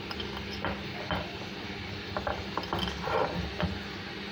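A spoon clicking and tapping against spice containers, with the sharpest clicks about a second in and a short scrape a little past three seconds, as spice is scooped out. A faint steady hum runs underneath.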